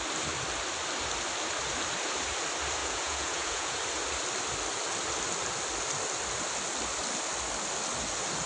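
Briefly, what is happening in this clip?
A shallow, fast mountain stream rushing over a wide gravel and cobble bed: a steady, even rush of water.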